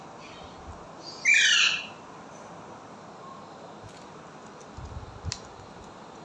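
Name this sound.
parakeet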